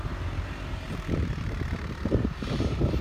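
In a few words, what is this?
ATV engine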